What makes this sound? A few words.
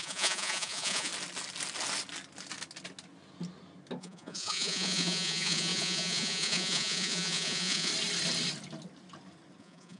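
water tap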